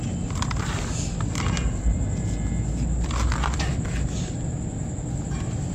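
Hands crumbling soaked ash chunks and swishing them through water in a basin: splashing and gritty crackles, sharpest a few times, over a steady low rumble.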